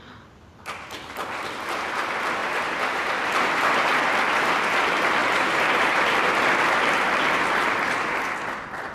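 An audience applauding: clapping begins about half a second in, builds, and dies away near the end.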